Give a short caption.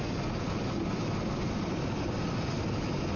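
UH-1Y Venom helicopter's twin turboshaft engines and rotor running steadily at close range.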